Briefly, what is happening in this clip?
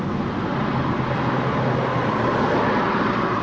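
Road traffic passing close by.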